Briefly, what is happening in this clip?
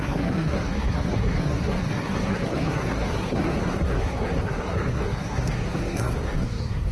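Heavy wind buffeting a phone microphone while riding pillion on a moving motorcycle, a dense steady rumble with no clear engine note.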